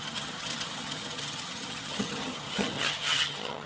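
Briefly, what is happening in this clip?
Granular fertilizer pouring from a plastic bucket into the plastic hopper of a Lesco spreader. The granules make a hissing, rattling patter that swells and eases as the bucket tips, with a few sharp knocks.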